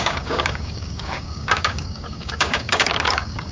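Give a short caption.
Irregular clicks and rattles over a steady high hum.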